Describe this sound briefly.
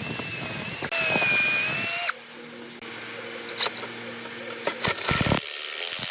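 Cordless drill with a countersink bit boring into a weathered wooden board.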